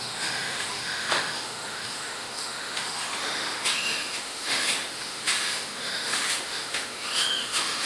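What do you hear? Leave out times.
An insect chirping in a steady, evenly pulsed high note, with a couple of short bird calls. Irregular scuffs and knocks run over it.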